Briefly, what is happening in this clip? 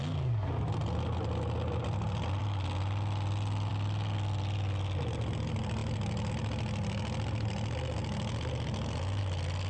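A 1520-horsepower mega truck engine running loudly at idle, heard from inside the cab, its pitch and level shifting a little now and then.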